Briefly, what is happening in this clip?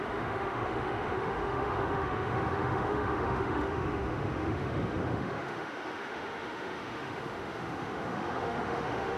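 Boeing 747-400 jet airliner landing: four-engine jet noise with a whine, loudest as it flares over the runway.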